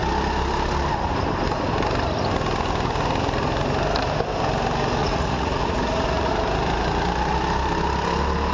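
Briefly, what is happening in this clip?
Go-kart's small petrol engine running close up, its pitch rising and falling again and again as the kart accelerates down the straights and slows for the corners.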